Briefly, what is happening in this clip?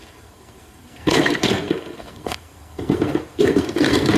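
Rustling, crunching handling noise as toy monster trucks are rummaged from a container and turned in the hand, in two bursts with a few light clicks between them.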